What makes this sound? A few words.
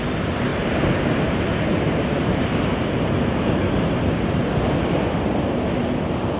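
noise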